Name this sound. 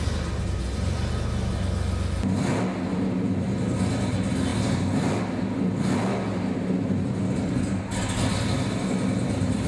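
car engine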